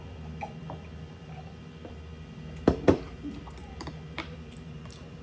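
Mealtime tableware sounds: scattered light clicks, with two sharp knocks a moment apart about three seconds in, over a steady low hum.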